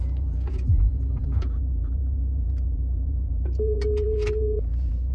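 Phone ringback tone from a smartphone on speaker: one steady one-second tone about three and a half seconds in, the European call-ringing signal that means the other phone is ringing. Under it the low steady rumble of a car engine idling, heard inside the cabin, with a low thump about half a second in.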